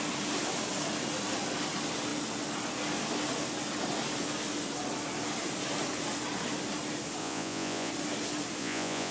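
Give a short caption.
Silicon steel slitting line running: a steady mechanical whir with a steady hum as the steel strip feeds through the rotary slitter knives and on toward the recoiler.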